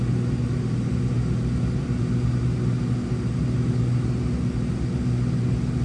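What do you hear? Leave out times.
Cabin drone of a Cessna 402C's twin piston engines and propellers running at steady power, heard from inside the cabin: a loud, even, low hum that holds one pitch throughout.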